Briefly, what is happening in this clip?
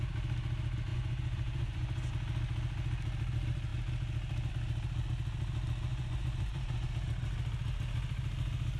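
Ducati 1299 Panigale's Superquadro L-twin engine idling steadily in neutral.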